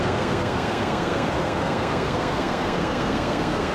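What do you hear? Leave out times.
Mountain waterfall cascading over rocks.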